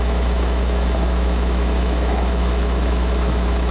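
Loud, steady low-pitched electrical hum from the lecture hall's sound system.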